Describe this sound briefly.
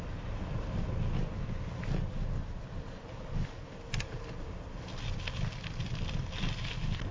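Wind buffeting the microphone of a camera on a moving bicycle: a loud, steady low rumble, with a few sharp clicks.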